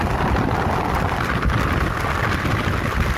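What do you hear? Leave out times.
Wind rushing over the microphone.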